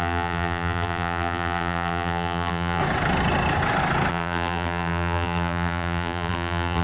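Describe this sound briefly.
Kubota M6040SU tractor's diesel engine running steadily as its front blade pushes soil.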